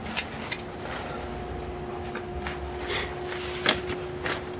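Light clicks and knocks of metal airsoft gearbox parts being handled and set down on a towel, with the loudest knock about four seconds in. A steady faint hum runs underneath.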